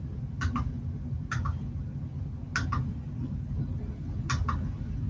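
Computer mouse clicking: four quick double clicks spaced about a second apart, over a steady low hum.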